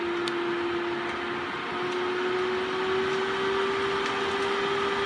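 AC Infinity Cloudline S8 inline duct fan running at a high speed setting: a steady rush of air with a steady motor hum. About one and a half seconds in, the hum steps up slightly in pitch and gets a little louder as the fan is stepped up toward speed seven.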